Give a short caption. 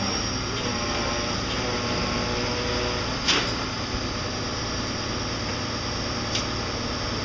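A vehicle engine running steadily under the murmur of bystanders' voices, with a few light knocks.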